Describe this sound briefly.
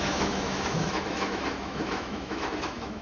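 Wetsuit workshop machinery: an industrial sewing machine running, rattling and clicking over a steady hum.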